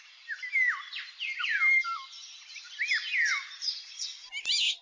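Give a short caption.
Eurasian golden orioles calling.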